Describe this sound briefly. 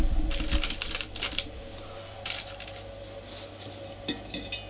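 Hands handling decorating material in a large glass vase: rustling, light clicks and clinks of small objects against glass and the table.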